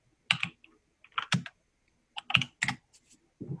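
Computer keyboard keystrokes in a few short runs with pauses between them, as a command is typed at a terminal.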